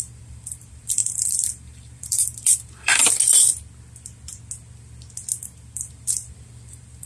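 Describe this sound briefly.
Scattered light clicks and clinks of small hard items being handled.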